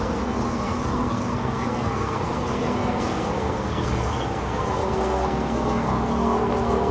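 Steady low hum with a couple of held tones, the room tone of a large indoor riding arena. A few faint high chirps come now and then.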